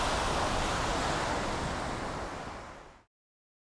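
Ocean surf washing on a beach, a steady hiss that fades out and cuts to silence about three seconds in.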